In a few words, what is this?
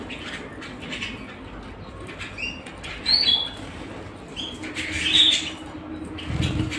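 canary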